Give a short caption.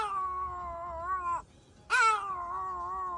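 A Pomeranian howling.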